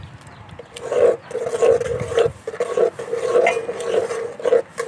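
Metal ladle stirring milk and vermicelli in an aluminium cooking pot. It scrapes and knocks against the pot in repeated strokes, about one every half second to second, setting the pot ringing.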